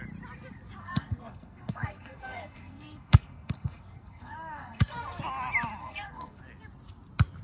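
A volleyball being hit by players' hands and forearms during a rally: a string of sharp slaps, the loudest about three seconds in, with voices calling between them.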